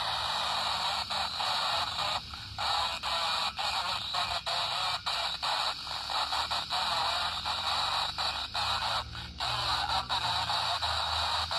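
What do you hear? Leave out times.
Static hiss from a RadioShack handheld CB radio's speaker, tuned to channel 34, with no clear station coming through. The noise breaks off in many brief gaps. It is the channel he found had the least noise.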